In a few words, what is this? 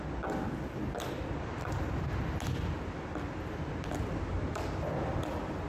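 high heels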